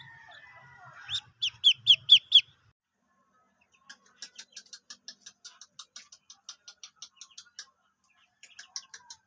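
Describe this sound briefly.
Muscovy ducklings peeping.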